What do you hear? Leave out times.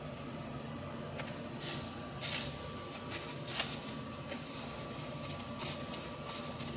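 Panko breadcrumbs being pressed and patted onto battered beef cutlets in a metal tray, giving dry, crisp rustling and crackling in irregular spurts. A steady faint hum runs underneath.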